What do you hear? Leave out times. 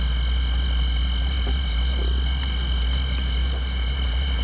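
Night-time chorus of calling animals, heard as several unbroken steady high tones, with a few sharp clicks.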